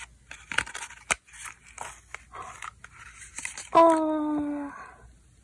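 Paper rustling and scraping as a pen is slid out of its white paper sleeve, with a few sharp ticks. Near the end a held, slightly falling voiced "ooh" of admiration lasts about a second and is the loudest sound.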